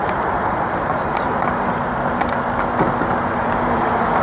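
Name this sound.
airplane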